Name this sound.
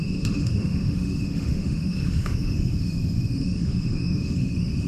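insects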